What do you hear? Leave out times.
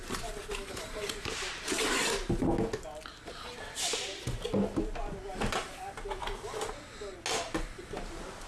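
Plastic shrink-wrap being torn and crinkled off a trading-card box, with scattered sharp clicks and taps as the box and its lid are handled and lifted off.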